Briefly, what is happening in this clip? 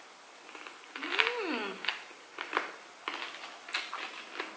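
Crisp battered fried snacks (gorengan) bitten and chewed close to the microphone.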